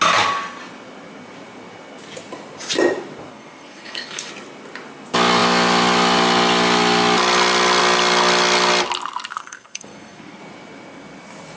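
Capsule espresso machine's pump running for about four seconds while coffee pours into a ceramic mug, ending in a brief sputter. Before it, a sharp knock as the mug is set down on the drip tray and a second click from the machine.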